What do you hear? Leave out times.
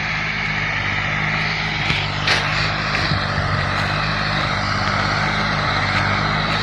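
John Deere 5060E tractor's three-cylinder turbocharged diesel engine working steadily under load while driving a rotavator through the soil, growing steadily louder as the tractor comes closer.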